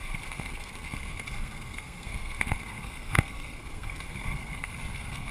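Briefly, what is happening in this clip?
Mountain bike rolling down a packed dirt-and-gravel trail: a steady low rumble of wind on the microphone and tyres on the ground.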